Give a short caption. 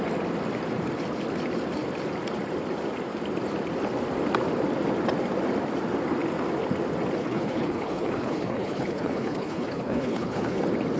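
Steady wash of sea surf on a rocky shore, with a few faint clicks of a knife working on a plastic cutting board.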